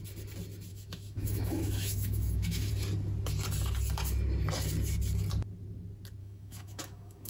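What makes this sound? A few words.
paper handling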